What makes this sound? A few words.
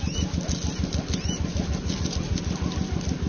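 guinea pig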